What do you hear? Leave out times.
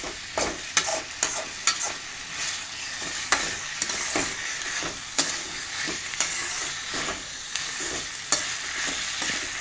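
Sliced onions, tomatoes and dried red chillies sizzling steadily as they sauté in oil in a stainless steel kadai, while a metal slotted ladle stirs them, scraping and clinking against the pan.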